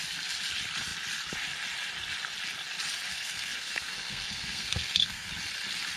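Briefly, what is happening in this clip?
Food sizzling steadily in a small frying pan held over a wood campfire.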